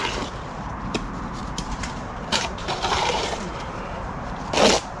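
Steel brick trowel scraping and spreading mortar on perforated clay bricks: a few short scrapes with a sharp click near the middle, and a louder, brief scrape about four and a half seconds in.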